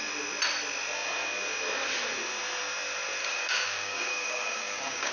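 Steady whine of a running machine over a low hum, with two sharp clicks about three seconds apart.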